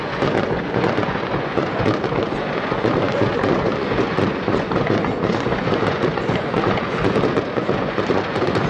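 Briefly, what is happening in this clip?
Aerial fireworks display: shells bursting in rapid succession with continuous crackling, the bangs running together into one dense, unbroken volley.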